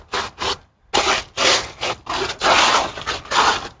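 Ice being scraped and crunched in a quick run of uneven scraping strokes, some short and some about half a second long.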